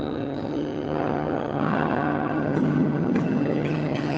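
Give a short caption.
Table tennis doubles play: the light, sharp clicks of the plastic ball struck by bats and bouncing on the table, coming in runs during rallies.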